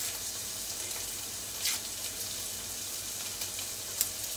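Sliced onions frying gently in oil in a pan, a steady soft sizzle with faint crackles. Two small sharp clicks stand out, one just before two seconds in and one near the end.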